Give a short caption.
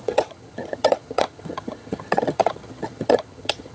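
Scrubbing a corroded battery terminal clamp clean by hand.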